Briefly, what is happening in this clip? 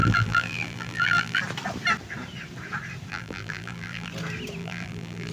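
Muscovy ducklings peeping in short high chirps, many at once, faint throughout.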